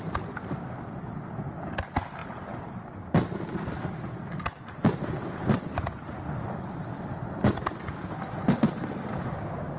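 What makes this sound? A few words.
fireworks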